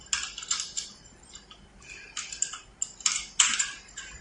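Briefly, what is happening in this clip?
Small metal bolt being threaded in by hand.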